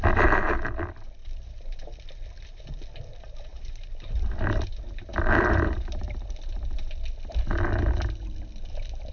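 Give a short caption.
Underwater water noise: irregular bursts of rushing, bubbling water.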